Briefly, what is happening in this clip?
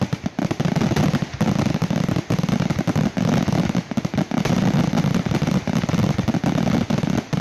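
Aerial fireworks display: many shells bursting in rapid succession, very loud.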